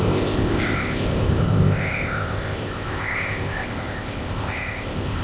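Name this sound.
crow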